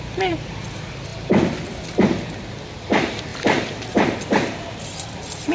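A kitten gives a short mew, then six sharp clicks or taps in an uneven run over about three seconds, and a second short mew near the end.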